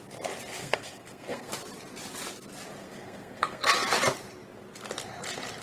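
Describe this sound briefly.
Cardboard hobby box and foil trading-card packs being handled on a desk: faint, irregular rustling and scraping with light taps.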